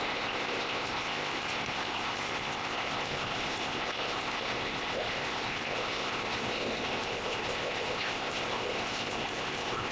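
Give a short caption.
Steady crackling, rumbling noise of a houseboat on a wheeled trailer being hauled slowly over a frozen gravel shore, with a few faint knocks.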